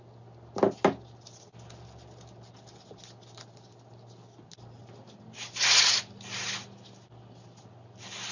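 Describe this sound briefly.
Tools and small parts handled on a workbench: scattered sharp clicks and knocks, with several short bursts of hiss or rubbing, over a low steady hum.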